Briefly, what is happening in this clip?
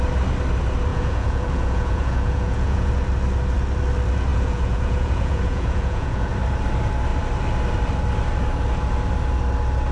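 Semi truck cruising on the highway: a steady low engine drone with road noise and a faint steady whine.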